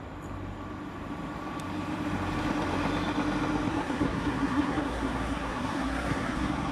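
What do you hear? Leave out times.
Grand Central Class 180 Adelante diesel multiple unit running past, its diesel engines droning with a steady low hum over wheel and rail rumble.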